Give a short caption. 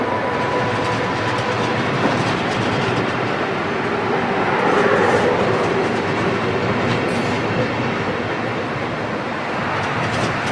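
Deutsche Bahn Intercity coaches rolling past on the track: a steady rumble of wheels on rail with a few clicks over the rail joints.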